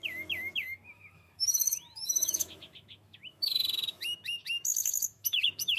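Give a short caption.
Hill blue flycatcher singing in quick bursts of high, varied whistles and rapid trills, with short pauses between phrases.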